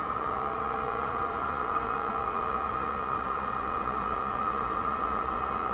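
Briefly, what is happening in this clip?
2007 Vespa LX50's 50cc four-stroke single-cylinder engine and drive droning steadily at cruising speed, mixed with a rush of wind noise. The pitch drifts slightly up and down.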